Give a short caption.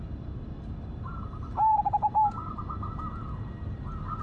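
A caged zebra dove (perkutut) cooing.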